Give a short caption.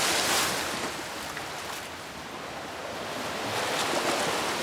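A swimmer diving into a pool.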